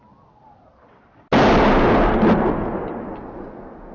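A single close shell explosion about one and a half seconds in, loud enough to overload the microphone, its rumble dying away over the next two seconds.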